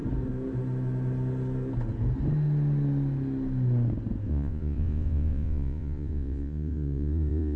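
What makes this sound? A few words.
motorcycle engine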